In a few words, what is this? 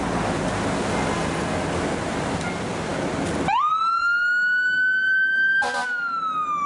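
fire engine siren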